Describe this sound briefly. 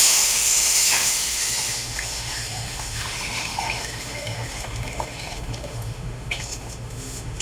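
Pork ribs, ginger and onion sizzling in a hot stainless-steel pot, with scattered sharp pops.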